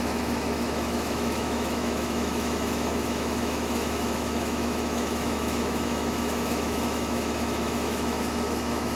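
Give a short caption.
Steady mechanical hum at a constant pitch, unchanging throughout.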